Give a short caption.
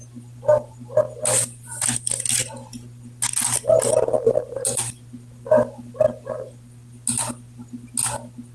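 Irregular faint clicks and rustles, about a dozen unevenly spaced, over a steady low electrical hum.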